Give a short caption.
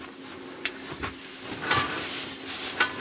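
Handling noise at a workbench.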